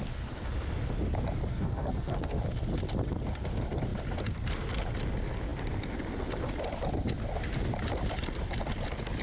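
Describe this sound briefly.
Wind rushing over the microphone as a mountain bike descends a steep, rooty, rocky dirt trail, with the tyres rumbling over the ground and frequent clatters and knocks from the bike hitting roots and rocks.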